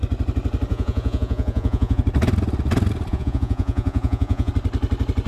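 1995 Suzuki DR650SE's single-cylinder four-stroke engine idling steadily with an even, rapid pulse, a minute after a cold start; the owner says it sounds great. Two short clattering knocks about halfway through.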